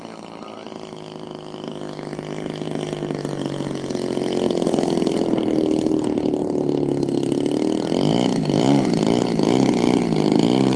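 Radio-controlled model tow plane's engine running, growing louder as the plane comes in to land and taxis toward the pilots. From about two-thirds of the way through its pitch wavers up and down repeatedly.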